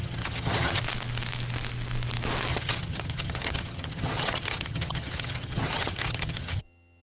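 Crackling static: a steady hiss with scattered clicks over a low hum, cutting off suddenly to silence near the end.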